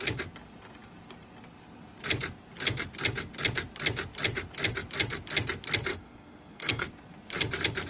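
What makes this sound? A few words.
typewriter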